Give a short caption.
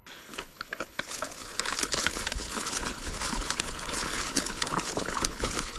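Mountain bike riding fast down a rough dirt trail: tyres crunching over dirt and stones, with a steady clatter of knocks and rattles from the chain and frame.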